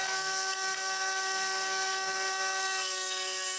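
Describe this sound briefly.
Table saw running and ripping a softwood board along the fence: a steady whine from the blade with a hiss of cutting wood.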